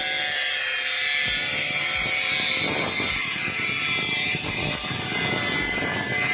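Electric angle grinder running at full speed with a red abrasive disc, cutting into the plastic rear mudguard of a motorcycle. A steady high whine, with the grinding noise growing heavier about two and a half seconds in as the disc bites.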